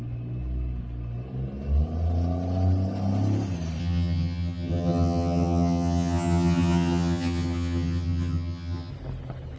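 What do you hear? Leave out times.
Lifted pickup truck's engine revving as it drives past.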